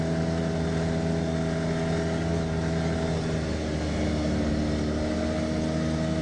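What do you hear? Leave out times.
Engine of a 2014 Arctic Cat side-by-side UTV running under throttle on a dirt trail, holding a steady pitch.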